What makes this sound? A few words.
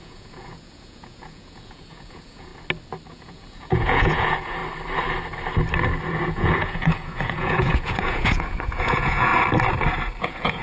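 handling noise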